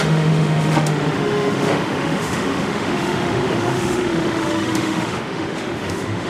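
Interior of an NAW trolleybus under way: a steady electric whine and hum, with a higher tone that slowly falls in pitch between about one and a half and four and a half seconds in, and a few light ticks and rattles.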